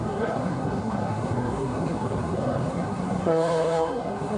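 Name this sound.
bus horn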